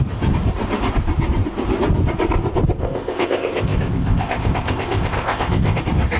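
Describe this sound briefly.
A BR Standard steam locomotive working a passenger train approaches under steam and runs past.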